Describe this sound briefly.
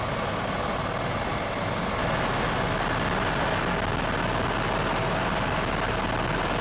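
Helicopter engine and rotors running steadily, a dense mechanical noise with a constant high whine.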